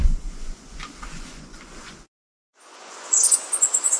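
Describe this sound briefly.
Sleeping bag fabric rustling and shuffling, with soft knocks and clicks, as it is handled and spread out in the cramped camper shell.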